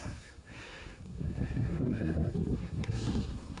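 Wind buffeting the microphone outdoors: an uneven low rumble that drops away briefly early on, then builds and gusts again from about one and a half seconds in.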